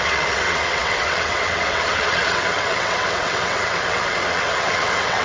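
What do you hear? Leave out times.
A slow-moving ore train worked by a pair of GE AC4400CW diesel locomotives.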